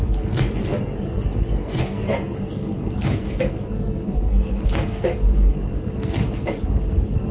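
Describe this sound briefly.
A knife chopping green onion on a wooden cutting board.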